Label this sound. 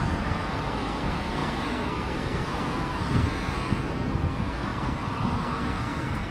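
road traffic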